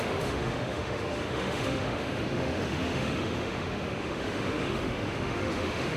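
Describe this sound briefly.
Intermodal freight train of pocket wagons carrying semi-trailers rolling past, its wheels rumbling steadily. Irregular clicks come as the wheels pass over the rail joints, and there are a few brief high wheel squeals.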